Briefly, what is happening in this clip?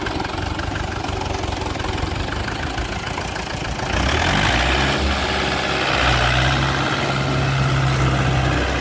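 Diesel tractor engine working under load in deep mud.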